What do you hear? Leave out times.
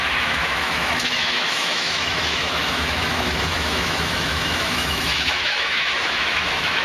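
Soundtrack of a projection-mapping show played over outdoor loudspeakers: a loud, steady rushing noise with a deep rumble underneath, like heavy rain and thunder, swelling and easing in waves.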